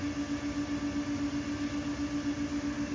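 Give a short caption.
Steady mechanical hum with a fast, even pulse and a faint hiss, from a running machine or fan.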